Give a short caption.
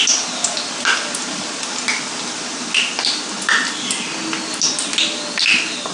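Besan sev deep-frying in hot refined oil in a kadhai over low heat: a steady sizzle with sharp pops and clicks scattered irregularly through it.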